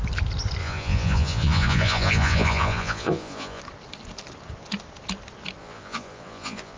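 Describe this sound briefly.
Chunks of home-canned beef and broth poured from a glass jar into a wooden bowl: liquid trickling and sloshing.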